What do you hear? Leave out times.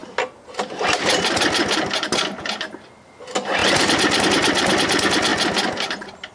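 John Deere TRS24 snowblower engine being pull-started cold on full choke.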